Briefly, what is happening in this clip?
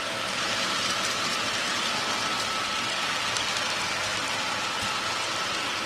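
HO-scale model freight cars rolling past on the track, a steady rushing clatter of small wheels on rail.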